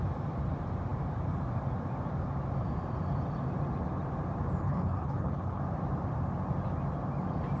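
Steady low rumble of distant traffic, with a few faint, short, high bird chirps about a second in, around three seconds in and near the end.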